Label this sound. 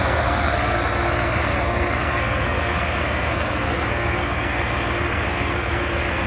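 truck engine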